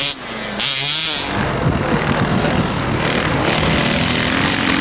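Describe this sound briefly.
Dirt bike engines revving up and falling back again and again as riders work the throttle on a rough off-road course. The engine pitch climbs and drops in quick waves, with a few abrupt breaks in the sound.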